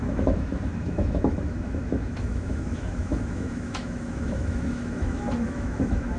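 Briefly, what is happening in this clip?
Daegu Metro Line 3 straddle-beam monorail running between stations, heard from inside the front car: a steady rumble of its rubber tyres on the concrete guideway beam, with a constant hum and a few short knocks.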